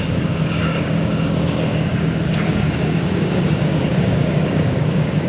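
A steady low rumble, like a motor running in the background, with no distinct events.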